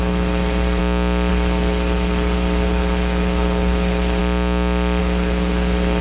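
Steady electrical mains hum, a low buzz with many even overtones over a faint hiss, holding constant throughout.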